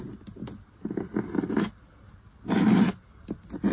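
Metal palette knife scraping embossing paste across a plastic stencil laid on card, in a series of spreading strokes about one a second, the loudest near the middle.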